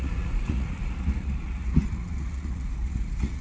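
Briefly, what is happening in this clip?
Bangladesh Railway passenger coaches rolling past and away on the track: a low rumble that fades as the last coach recedes, with scattered sharp clacks of the wheels over the rail joints.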